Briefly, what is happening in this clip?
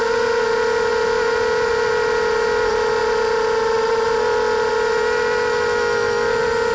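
Brushless motors and propellers of a 250-size FPV racing quadcopter whining loudly at a near-steady pitch, heard through the onboard camera's microphone.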